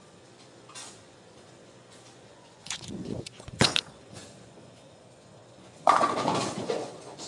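A Roto Grip Exotic Gem bowling ball is released onto the lane with a sharp thud about three and a half seconds in. It rolls down the lane and crashes into the pins a little over two seconds later, the loudest sound, with the pins clattering and dying away over about a second.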